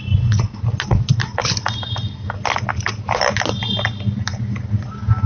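Barn owlets shifting and stepping on the dry litter of their nest cavity: a run of short crunching clicks and rustles, with a few brief raspy bursts near the middle.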